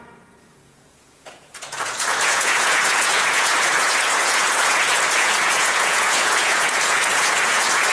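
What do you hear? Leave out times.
The final chord of a wind band dies away in the hall's echo.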